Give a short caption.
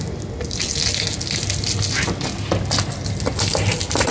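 Pump-fed water spraying and splashing over a large vulture's feathers as it is bathed, an uneven hiss and splatter with a few small knocks.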